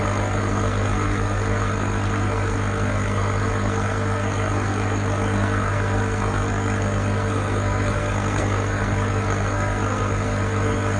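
Cheap 40 W CO2 laser cutter standing idle with its fans and pumps running: a steady low hum with a few fixed higher tones and a light hiss.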